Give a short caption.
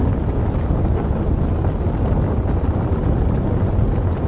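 A steady low wind, as for a snowstorm, with faint scattered crackles of burning wood logs.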